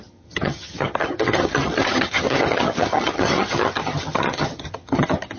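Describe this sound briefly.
Hands handling cardboard shoe boxes and unwrapping shoes from a cloth dust bag.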